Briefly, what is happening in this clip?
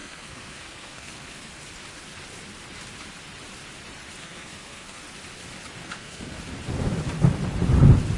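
Heavy rain falling steadily.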